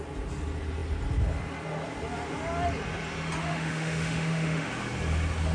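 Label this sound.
vehicle; dog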